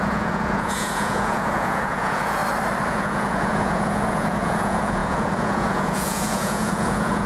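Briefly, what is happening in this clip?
Norfolk Southern GE diesel-electric freight locomotives running with a steady low engine drone, mixed with road traffic including a school bus and heavy trucks.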